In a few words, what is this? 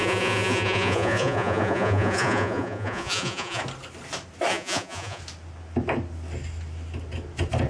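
lathe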